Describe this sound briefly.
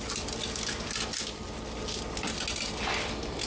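Gloved hand rubbing dry seasoning into raw chicken thighs in a disposable aluminium foil pan: irregular rustles, squelches and crinkles of the foil and meat.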